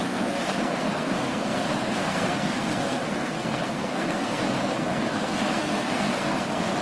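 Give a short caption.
Steady rushing hiss of a volcanic hot-spring source, boiling water and steam gushing out of the vent.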